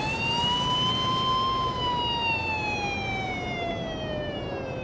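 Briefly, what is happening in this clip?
Emergency vehicle siren wailing.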